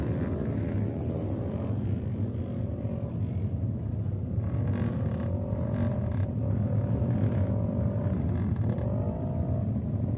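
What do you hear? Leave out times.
Motorcycle engines with aftermarket exhausts running and being revved in repeated short blips, each rising and falling in pitch, over a steady engine drone.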